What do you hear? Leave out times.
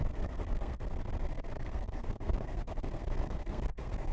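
Kawasaki KLR 650 single-cylinder dual-sport motorcycle cruising on a paved highway: steady wind rush over the microphone with the engine running underneath.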